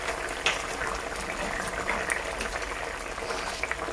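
A thickening sauce of cider, double cream and mustard bubbling in a pan as it reduces, faint, with many small scattered pops.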